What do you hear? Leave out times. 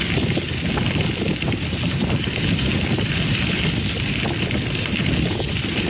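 Mountain bike riding on a gravel trail: steady wind noise on the microphone mixed with tyres rolling over gravel, with small rattles now and then.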